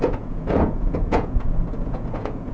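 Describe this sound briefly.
Sheet-metal covering hood being fitted onto a thresher's inlet: scattered light knocks and taps of metal panel against the steel body.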